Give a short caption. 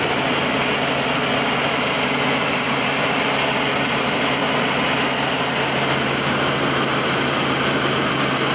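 Helicopter in flight, heard from inside the cabin: a steady, even drone of engine and rotor with a constant low hum underneath.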